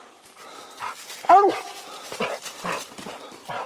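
Coonhound barking treed at the base of a tree: one loud bark about one and a half seconds in, with several fainter barks after it. The barking means the hound has a raccoon treed.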